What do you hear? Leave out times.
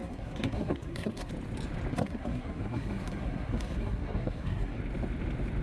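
Car cabin noise while driving slowly over a rough, unpaved dirt road: a steady low rumble from the engine and tyres.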